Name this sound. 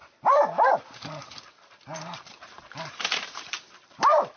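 dog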